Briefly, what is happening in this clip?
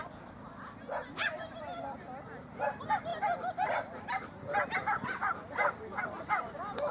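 Small dog barking and yipping over and over in quick, excited bursts while running an agility course, mixed with a handler's short called commands.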